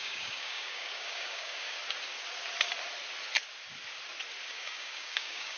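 Sharp wooden clicks from bamboo sticks being handled, two loud ones near the middle and a few fainter ticks later, over a steady background hiss.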